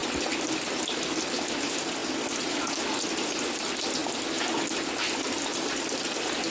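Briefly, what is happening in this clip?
Shallow stream water trickling and running over rocks, with scattered small splashes and clicks.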